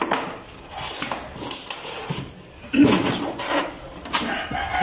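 Light clicks and taps of a small tool and metal parts being handled on a motorized bicycle engine, with a louder short call, voice- or animal-like, about three seconds in.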